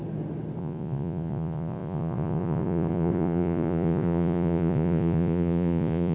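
Low, steady engine rumble from a distant vehicle, swelling over a few seconds and easing off near the end.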